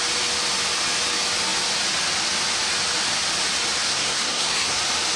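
Steam locomotive venting steam: a loud, steady hiss, with a faint steady tone underneath.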